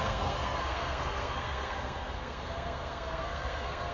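Caterpillar wheel loader's diesel engine running steadily as the machine pushes snow with its plow blade: a low rumble with a faint whine over it.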